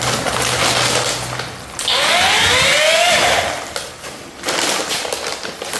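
Wallboard Tools cordless paddle mixer stirring cornice adhesive into water in a bucket. It runs slowly with a low hum, then speeds up with a rising whine about one and a half seconds in, and winds down a couple of seconds later.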